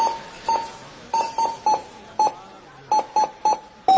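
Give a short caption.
Supermarket checkout barcode scanner beeping, short beeps at several different pitches picking out a Christmas tune.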